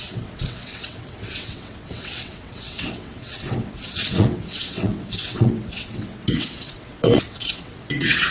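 Metal fork mashing soft cooked pumpkin pulp in a glass bowl: faint repeated strokes about twice a second as the tines press through the pulp and touch the glass, with one sharper clink a little past two-thirds of the way through.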